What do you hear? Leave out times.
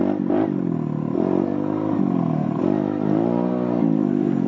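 Dirt bike engine revving up and dropping back over and over as it is ridden along a rough trail, with knocks and rattles from the bumps.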